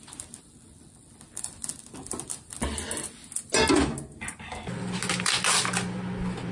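Metal frying-pan lid set down onto the pan with a clatter about four seconds in, after a few small taps and clicks. Then plastic food packaging crinkles over a low steady hum.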